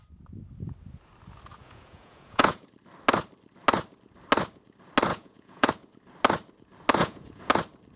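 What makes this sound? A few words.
shotgun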